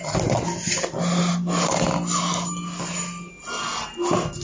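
Close-up breathing through the nose and small handling noises, with one sharp tap about two seconds in. A low steady hum sounds in the middle stretch.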